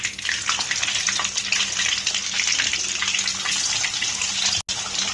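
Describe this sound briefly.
Marinated chicken pieces sizzling and crackling in hot oil in a kadai as raw pieces are laid in, with a dense spatter of small pops. A faint steady hum runs underneath.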